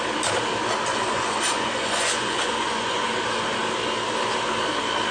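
Laptop cooling pad's two fans running with a steady whir, broken by four short clicks as its hinged metal legs are handled.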